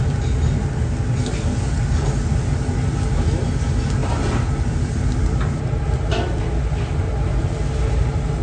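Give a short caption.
Fish and squid sizzling on a hot restaurant grill over a steady low rumble, with a few sharp clicks of metal tongs on the grate.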